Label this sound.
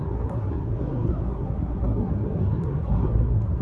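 ambient noise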